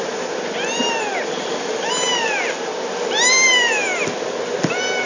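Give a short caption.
Two-week-old kittens mewing.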